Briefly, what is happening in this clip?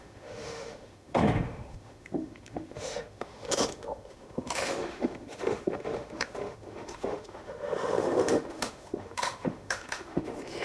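Crunching and chewing of crisp panipuri puffs, eaten one after another by two people, close to the microphone.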